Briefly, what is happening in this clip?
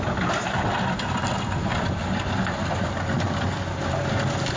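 Komatsu PC200 excavator's diesel engine running under working load, louder in stretches as the arm and bucket move, with scattered knocks and scrapes of the bucket against broken asphalt. Road traffic passes alongside.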